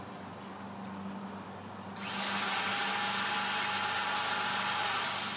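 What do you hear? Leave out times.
Chainsaw idling low.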